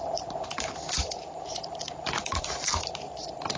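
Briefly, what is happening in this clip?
A thin clear plastic mold tray clicking and crackling irregularly as soft clay discs are pressed out of its cups by hand and dropped onto slime. A faint steady hum runs underneath.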